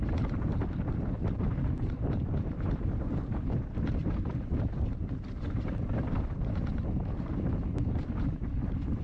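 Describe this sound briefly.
Heavy wind rush on an action camera's microphone as a mountain bike rides fast down a dirt trail, with frequent sharp clicks and knocks from the bike rattling over the ground.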